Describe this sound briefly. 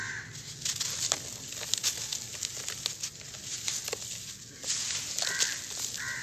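Dry sand-and-cement balls crushed and crumbled by hand, with grit and powder pouring onto more balls in a plastic basket: a steady hiss of falling grains with scattered crunchy crackles.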